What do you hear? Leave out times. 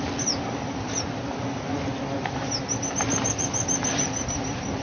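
A small bird singing over and over: quick runs of thin, high notes, each run ending in a falling note, over a faint steady low hum.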